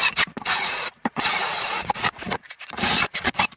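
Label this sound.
power drill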